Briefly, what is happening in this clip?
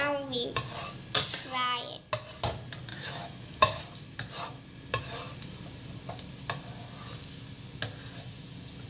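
Chopped garlic sizzling in hot oil in a non-stick wok while a plastic spatula stirs it, knocking and scraping against the pan in irregular taps.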